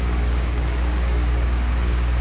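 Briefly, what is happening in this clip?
Electric fan running.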